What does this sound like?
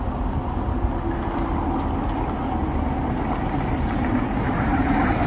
Sound effects > Vehicles
final bus 16
hervanta, bus, finland